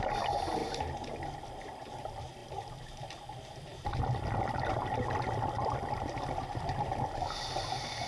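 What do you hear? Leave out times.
Scuba diver breathing through a regulator underwater.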